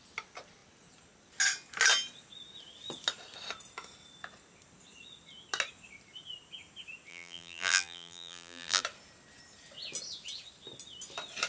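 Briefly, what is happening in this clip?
Irregular clinks and knocks of dishes and utensils, a few of them sharp and loud, with small birds chirping steadily in the background.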